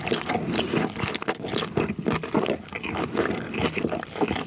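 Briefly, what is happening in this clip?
Close-miked chewing of a sotteok skewer's rice cake and sausage.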